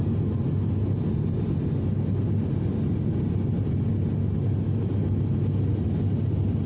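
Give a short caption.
Steady drone of a turboprop airliner's engines and propellers heard from inside the cabin, with a constant low propeller hum under the noise.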